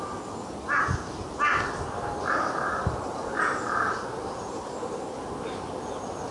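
A crow cawing four times, about a second apart, in the first half, with a couple of soft low thumps in between.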